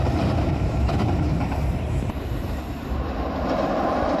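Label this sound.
train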